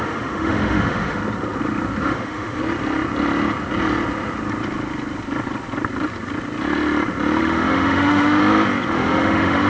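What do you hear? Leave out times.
Trail motorbike engine running as it rides a rough dirt track, its pitch rising and falling with the throttle, over a steady clatter and rattle from the bumpy ground.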